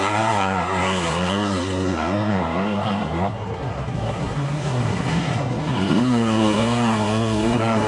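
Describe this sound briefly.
Sidecarcross racing outfits' motorcycle engines revving and easing off as they race past, the pitch wobbling quickly up and down with the throttle. Several engines overlap, one rising and falling over another.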